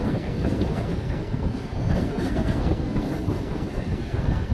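Mumbai suburban local train (electric multiple unit) running along the track, heard from an open coach doorway: a steady, loud rumble of wheels on rails.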